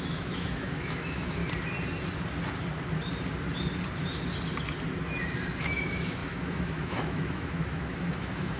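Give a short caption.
Small birds calling in short repeated chirping phrases.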